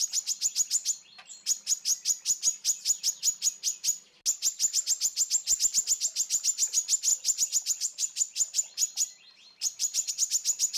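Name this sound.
sunbird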